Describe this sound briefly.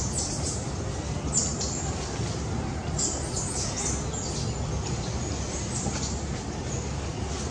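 Birds chirping in short, high calls scattered throughout, over a steady low hum.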